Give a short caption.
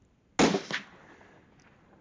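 A single shot from a Tikka .243 rifle at a fox: one sharp, very loud report.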